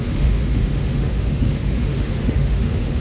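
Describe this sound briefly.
Heavy rain falling on a car's roof and windshield, heard from inside the moving car over a steady low rumble of road noise.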